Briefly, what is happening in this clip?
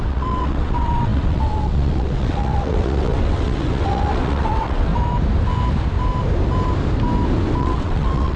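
Airflow rushing over the microphone of a flying paraglider pilot. Over it, a variometer gives a steady series of short beeps whose pitch dips, rises and sinks again, a sign that the glider is climbing in lift.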